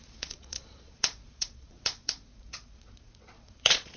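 Thin clear plastic wrapper crackling in a series of short sharp snaps as it is peeled off a globe-shaped Planet Gummi jelly, the loudest snap near the end.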